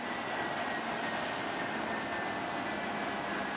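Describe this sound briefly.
Airbus A330-200 jet engines running at low power as the airliner comes onto its gate: a steady rushing noise with a high whistle.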